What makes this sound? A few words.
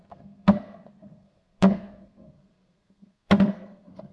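shotgun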